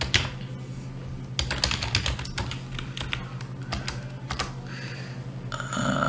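Typing on a computer keyboard: irregular key clicks as a line of code is typed.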